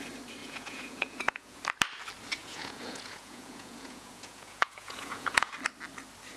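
Small plastic hanging camping lamp being handled: scattered light clicks and rattles as AAA batteries go into it and the two halves of its housing are fitted back together.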